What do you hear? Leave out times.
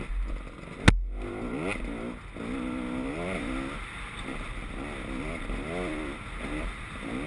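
Dirt bike engine revving up and down while riding, its pitch climbing and dropping again and again with throttle and gear changes. Four sharp knocks are spread through it.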